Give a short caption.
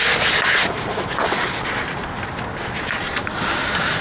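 A sheet of paper laid onto a gel printing plate and rubbed down by hand.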